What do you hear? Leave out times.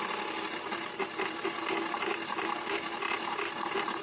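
Benchtop band saw running and cutting a block of linden wood, a steady motor hum under the rasp of the blade in the wood, rising and falling as the block is fed.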